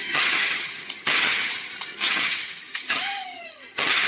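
Consumer aerial fireworks going off in quick succession: five sharp, loud reports about a second apart, each trailing off before the next.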